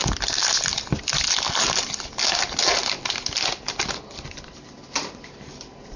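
Foil trading-card pack being torn open and its wrapper crinkled: dense crackling and tearing for about four seconds, then a few faint rustles.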